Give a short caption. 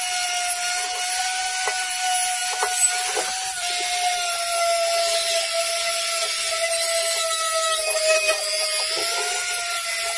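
Handheld rotary tool spinning up to a steady high whine and working a small abrasive bit over a copper bowl.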